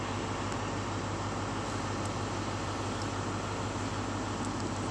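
Diesel engine of an InterCity 125 (Class 43 HST) power car idling with the train standing, a steady low hum.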